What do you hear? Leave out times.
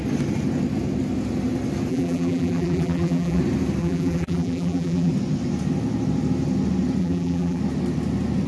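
Diesel passenger train running, heard from inside the carriage: a steady engine drone over the rumble of the wheels on the rails, its pitch shifting a little now and then.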